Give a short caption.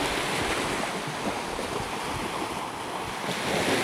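Small waves washing up a sandy beach.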